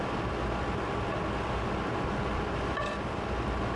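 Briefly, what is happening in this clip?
Chopped steak sizzling in its juices in a frying pan on an induction hot plate: a steady hiss with scattered sharp ticks. A spatula stirs it and scrapes the meat against the pan.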